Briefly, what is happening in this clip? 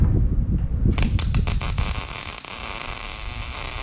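MIG welder laying a tack weld with mild steel wire on 3/4-inch stainless round stock.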